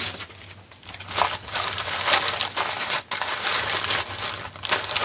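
Gift wrapping crinkling and rustling on and off as it is handled and unwrapped by hand, with a faint low hum underneath.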